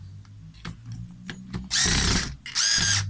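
Electric screwdriver driving a small screw into the fuser unit of a Ricoh Aficio MP copier to secure the gate plate, in three short runs of the motor from about two seconds in. A few faint clicks come before.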